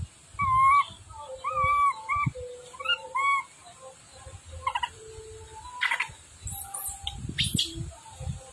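A young macaque gives a string of about five short, wavering cries in distress while a snake is coiled around its body. After that come scattered rustles and clicks from the palm fronds.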